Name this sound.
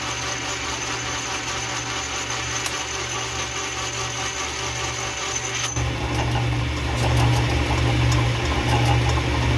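lathe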